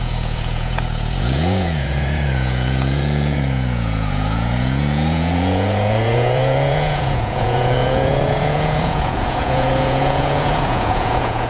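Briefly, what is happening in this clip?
Motorcycle engine on the move.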